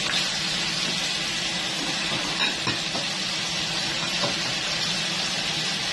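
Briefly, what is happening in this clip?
Raw chicken drumsticks sizzling steadily in hot oil with garlic and onion as they brown in a pan, with a few sharp clicks and scrapes from a spatula turning them against the pan.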